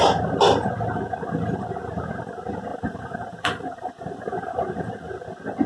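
Handling noise as a cable's metal jack plug is moved around and pressed against a multimeter: two short rustling scrapes near the start and a single sharp click about three and a half seconds in, over a faint steady hum.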